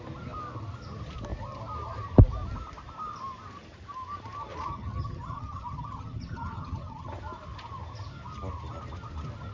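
Many zebra doves cooing and warbling together in a continuous chorus, with one sharp knock about two and a half seconds in.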